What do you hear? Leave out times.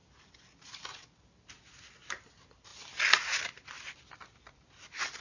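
Paper rustling and swishing as the thick, layered card and paper pages of a handmade junk journal are handled and turned, in a series of short bursts.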